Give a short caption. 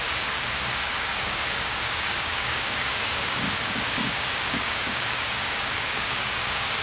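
Steady light rain falling, an even hiss.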